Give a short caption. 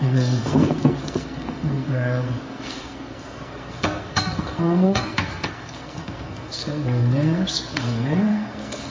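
Repeated clinks and knocks of metal-lidded dispensers, bowls and bottles being set down and moved around on a countertop and wire rack, with an indistinct voice at times.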